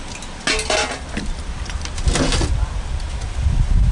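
Metal hand tools clinking against each other and against a perforated aluminum pan as they are sorted into it, in two short clusters of clinks about a second in and again past the two-second mark.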